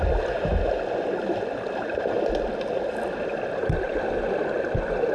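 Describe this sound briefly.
Underwater pool sound through a submerged camera: a steady rush of water churned by swimmers' fins.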